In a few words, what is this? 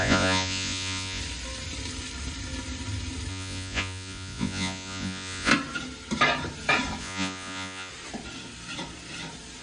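frying food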